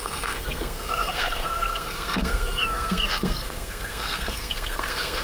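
Young poultry peeping in short, high chirps, with a few soft thuds of footsteps on grass. A long, thin whistle runs through the middle.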